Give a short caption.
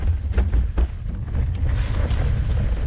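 Mountain bike riding a rocky singletrack covered in dry leaves, heard from a camera on the bike: steady wind rumble on the microphone, with tyres rolling over leaves and rocks and scattered clicks and rattles from the bike over bumps.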